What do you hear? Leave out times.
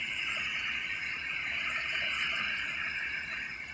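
Water and air gushing and splashing out of a borewell casing as it is flushed with compressed air, a steady hissing spray, with a low machine hum beneath.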